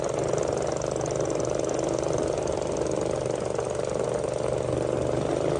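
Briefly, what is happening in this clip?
Small motorboat's engine running steadily at speed, a constant drone, with water rushing past the hull.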